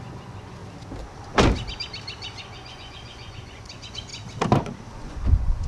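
2018 Nissan Kicks doors being worked by hand: a loud door shut about one and a half seconds in, a fast run of high ticks, then the rear door's latch clicking open near the end and a low thump as the door swings out.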